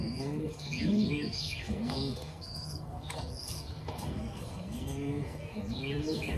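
Domestic racing pigeons cooing in a loft: repeated low coos, each rising and falling, roughly one a second, with short high chirps mixed in.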